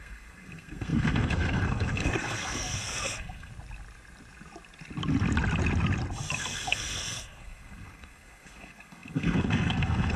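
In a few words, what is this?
scuba regulator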